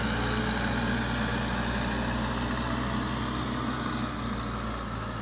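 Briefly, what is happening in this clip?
Caterpillar TH460B telehandler's diesel engine running as the machine drives away over gravel, its pitch rising and falling with the throttle.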